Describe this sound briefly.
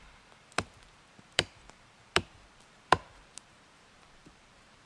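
Hatchet chopping into a fallen log, cutting a notch: a series of sharp single blows of steel biting into wood.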